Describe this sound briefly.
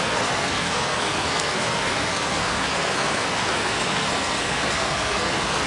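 Steady rain, an even patter that does not change.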